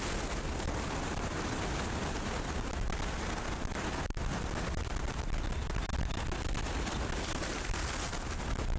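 Strong wind buffeting the microphone over waves breaking and washing on shoreline rocks, a constant loud rushing noise with heavy low rumble.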